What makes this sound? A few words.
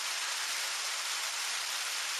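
rain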